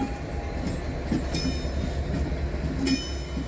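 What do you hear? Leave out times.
Union Pacific SD70M diesel-electric locomotive passing at low speed, its diesel engine running with a steady deep rumble. Steel wheels click and knock over the rail joints, with short bursts of wheel squeal.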